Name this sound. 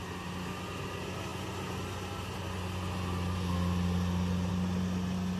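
combine harvester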